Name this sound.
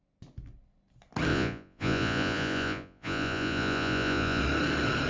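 food processor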